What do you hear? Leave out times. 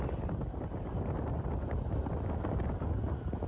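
Wind buffeting the microphone of a moving motorbike, a steady low rumbling rush of air.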